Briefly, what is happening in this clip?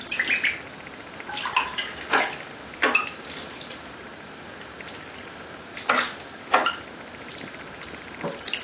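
Indian Runner ducklings paddling and dabbling in shallow bathwater.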